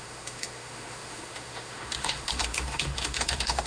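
Computer keyboard typing: a few scattered key clicks, then a quick run of keystrokes in the second half as a short phrase is typed.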